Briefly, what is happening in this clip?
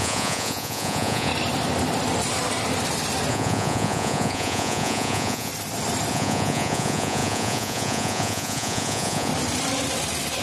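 Metal spinning lathe running steadily while a long hand-levered tool is pressed against the turning steel lamp blank. It makes a loud, continuous mechanical noise with a faint steady hum of tones in it.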